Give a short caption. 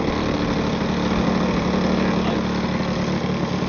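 Engine of a large radio-controlled Yak 54 model aeroplane idling steadily.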